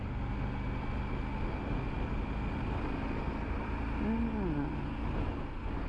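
Triumph Tiger 900 GT's three-cylinder engine running steadily with road noise as the motorcycle is ridden. About two-thirds of the way in, a short pitched sound rises and then falls.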